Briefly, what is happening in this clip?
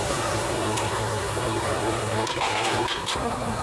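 Pork chops sizzling on a grill over a steady low rumble.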